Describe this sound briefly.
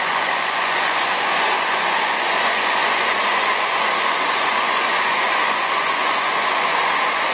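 Loud, steady hiss that never changes, with no engine note or other distinct sound in it.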